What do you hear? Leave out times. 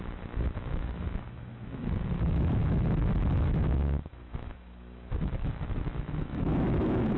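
Mini racing quadcopter's motors and propellers heard loud and distorted from the onboard microphone, surging and easing as it flies.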